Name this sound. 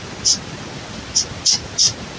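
marker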